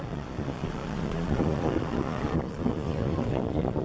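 A motor engine running steadily through the first half, then fading, with wind rumbling on the microphone.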